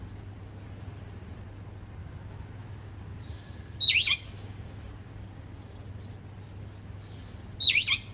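Bali myna giving two loud, short calls about four seconds apart, with a few faint high chirps between them, over a steady low hum.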